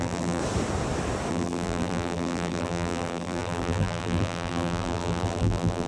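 Ocean surf washing onto a beach, a steady rush, with wind buffeting the microphone in low thumps, the strongest shortly before the end.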